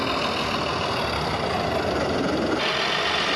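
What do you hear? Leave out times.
Radio-controlled model trucks running, with truck-engine sound and a whine that rises and falls in pitch as they drive.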